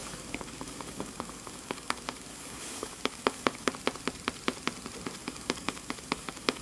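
Makeup sponge dabbing liquid foundation onto the face: a series of soft, sharp taps, sparse at first, then quicker and louder, about five a second, from about three seconds in.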